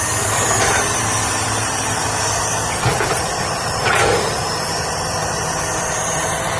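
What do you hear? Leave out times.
Komatsu crawler excavator's diesel engine running steadily under working load, with a faint high whine rising and falling as the machine works.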